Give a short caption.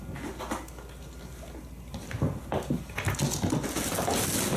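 Kittens scrambling through and pouncing on a fabric play tunnel: irregular rustling and crinkling, with scattered thumps and scrabbling of paws.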